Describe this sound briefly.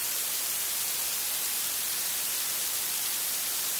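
Steady white noise: an even, unchanging hiss, brightest in the treble.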